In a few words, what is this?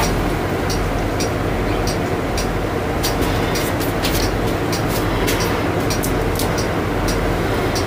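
ticking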